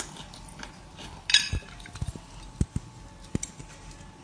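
Metal fork clinking and scraping against a ceramic plate while twirling spaghetti: a string of light taps, with the loudest scrape about one and a half seconds in.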